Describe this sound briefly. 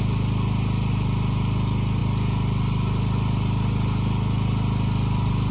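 An engine idling steadily at one even pitch, with no revving.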